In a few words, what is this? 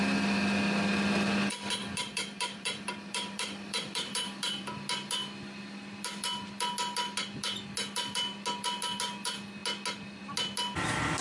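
hammer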